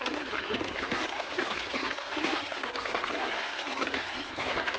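Water splashing and sloshing steadily as a person swims and wades through lake water.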